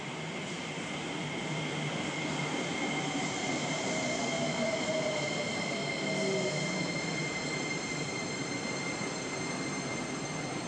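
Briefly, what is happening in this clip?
JR Kyushu 303 series electric train arriving at an underground subway platform.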